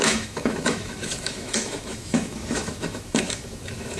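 Plastic wiring connectors being pressed home on a refrigerator control board: about five sharp clicks and light knocks scattered through, with faint handling noise of a hand on the board between them.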